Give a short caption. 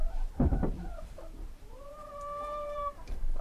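Laying hens clucking.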